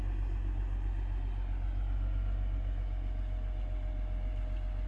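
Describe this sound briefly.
Diesel engine of heavy earthmoving machinery running with a low rumble, its pitch slowly rising and falling as it works.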